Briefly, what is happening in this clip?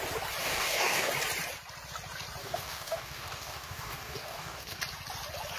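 Shallow river water flowing, a steady rushing noise.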